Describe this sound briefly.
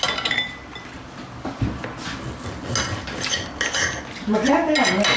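Metal knife and fork clinking and scraping against a dinner plate while cutting a piece of grilled meat.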